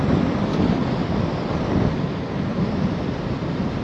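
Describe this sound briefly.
Wind buffeting the microphone with a gusty low rumble.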